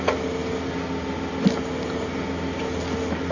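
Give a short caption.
John Deere compact utility tractor's diesel engine running steadily under backhoe work, with a higher tone that comes and goes. Scattered sharp cracks and knocks come as the backhoe bucket levers a tree stump and its roots out of the frozen ground.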